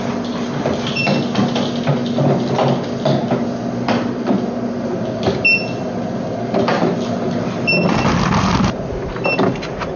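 Zendure Superbase V power station driving itself on its motorized wheels: a steady electric motor hum with clicks and knocks from the wheels and casing, and short high beeps several times. A louder rushing noise comes about eight seconds in.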